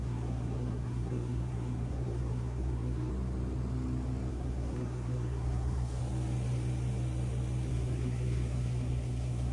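Boat engine running steadily at cruising speed, with water and wind rushing past the hull; the hiss of spray grows louder about halfway through.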